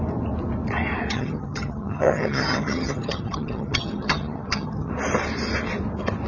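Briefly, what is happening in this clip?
A person slurping and chewing food from spicy broth.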